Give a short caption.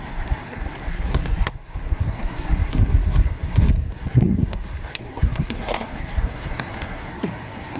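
Wind buffeting the microphone in uneven gusts, with a few sharp clicks and knocks as the hull panels and fittings of a folding hard-shell kayak are handled and fastened.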